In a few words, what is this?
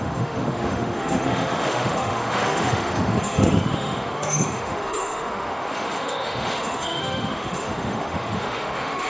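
tones and wind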